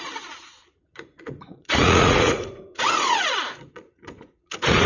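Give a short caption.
Cordless impact wrench hammering in about eight short bursts as it drives the 17 mm nut onto the scooter's CVT variator pulley, the motor whine falling away each time the trigger is let go.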